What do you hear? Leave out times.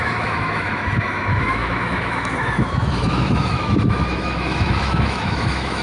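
Outdoor wind rumbling on the microphone in uneven gusts, over a faint, slightly wavering distant motor drone.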